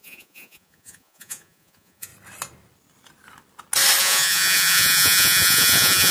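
A few faint clicks, then about four seconds in a steady, faint running sound starts abruptly: a Worx WU427 710 W corded mini circular saw running, held over a steel tube clamped in a vise, low in the mix.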